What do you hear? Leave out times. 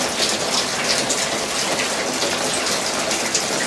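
Steady rain falling, with a scatter of sharp ticks from individual drops landing close by.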